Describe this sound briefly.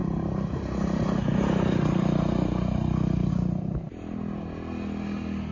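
Sport motorcycles passing one after another through a tight corner, about five passes. Each engine swells as it comes through, with its pitch rising and falling as the rider revs and eases off.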